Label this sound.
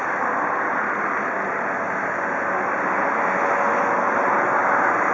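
airplane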